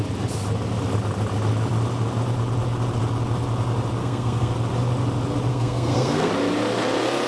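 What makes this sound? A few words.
drag car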